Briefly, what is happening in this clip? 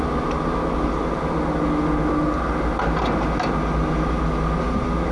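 Steady hum of a stationary car heard from inside its cabin, with a low rumble and a few fixed tones.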